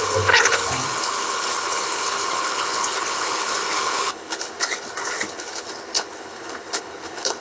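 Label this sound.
knife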